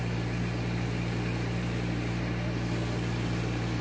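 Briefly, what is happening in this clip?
Rice mill machinery running while milling palay: a loud, steady, low mechanical drone.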